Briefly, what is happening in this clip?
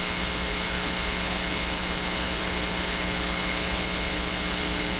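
Steady electrical mains hum with a buzz of many steady tones over hiss. It is recording noise with no game sound audible, and it stays unchanged throughout.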